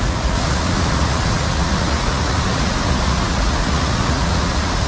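Steady rushing roar of a waterfall, an even noise with a deep rumble beneath it.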